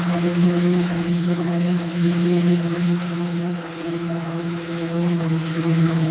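Pneumatic mini polisher with a foam pad spinning against a plastic headlight lens while buffing it with compound: a steady hum over a constant hiss of air.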